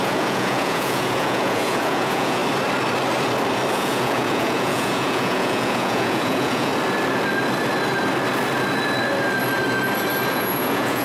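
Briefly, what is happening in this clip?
Bombardier R142 subway train running into the station: a loud, steady rumble of steel wheels on rail.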